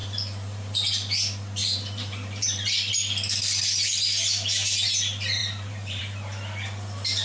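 Small pet parrots squawking and chattering in short, high calls, busiest around the middle, over a steady low hum.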